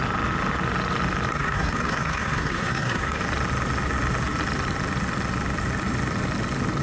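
Model Class 08 diesel shunter running slowly past the platform, giving a steady engine-like drone with a higher hum over it.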